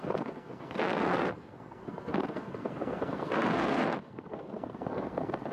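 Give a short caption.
Wind rushing over the microphone at speed, over the steady drone of a Honda Super Cub 110's single-cylinder engine held at full throttle.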